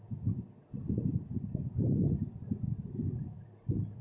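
Marker pen writing on a whiteboard. About a second in it starts a quick run of short, uneven strokes that goes on until near the end.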